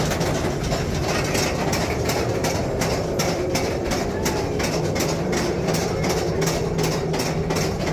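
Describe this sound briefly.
Mine-train cars rolling through rock tunnels with a steady rumble.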